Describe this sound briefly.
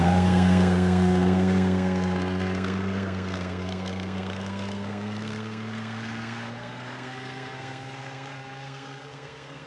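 Snowmobile engine running.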